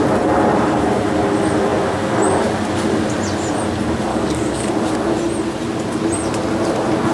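Heavy rain falling steadily over a low rumble of thunder. A small bird gives scattered high, short chirps from about a second in until near the end.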